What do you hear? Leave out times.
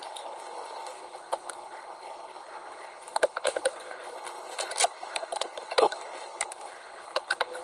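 Computer keyboard keys clicking irregularly as commands are typed, in short runs with pauses.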